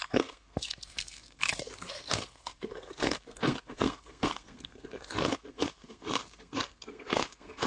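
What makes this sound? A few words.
ice crunching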